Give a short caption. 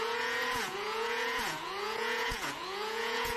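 Corded electric hand planer shaving a large wooden log.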